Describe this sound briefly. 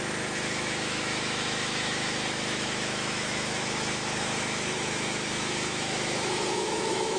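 Pressure washer running steadily, its water spray hissing under a rotary surface-cleaner attachment as it is pushed across a camper's fibreglass roof.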